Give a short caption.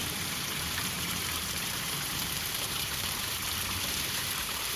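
Small stone garden waterfall spilling steadily into a pond, a continuous splashing rush of water.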